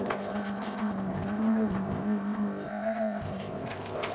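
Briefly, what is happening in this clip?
Lada 2108 rally car's four-cylinder petrol engine heard from inside the cabin, held at high revs under hard acceleration.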